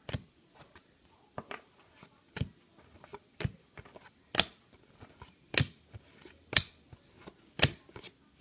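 A stack of cardboard basketball trading cards being flipped through by hand one card at a time, with a sharp card click about once a second as each card is moved.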